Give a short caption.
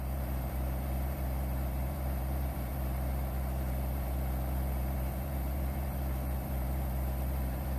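Massey Ferguson GC1710 compact tractor's three-cylinder diesel engine running at a steady speed while it powers the rear backhoe.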